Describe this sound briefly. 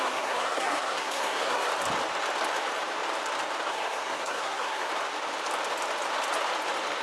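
Heavy downpour: a dense, steady hiss of rain with scattered sharp ticks.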